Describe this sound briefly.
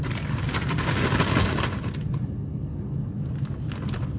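Plastic bag of frozen chopped spinach crinkling as it is shaken out, the frozen pieces rustling into a nonstick pot.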